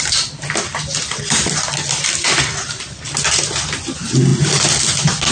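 Handling of a new handbag and its packing: irregular rustling with light clicks and taps as the bag is turned over and opened.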